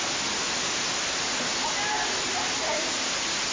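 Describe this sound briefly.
Heavy rain falling in a steady, loud hiss.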